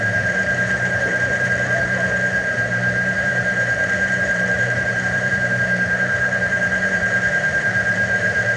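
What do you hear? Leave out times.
Steady mechanical hum with a constant high-pitched whine over a low, slightly pulsing drone.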